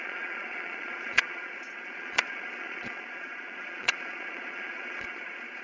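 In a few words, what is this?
static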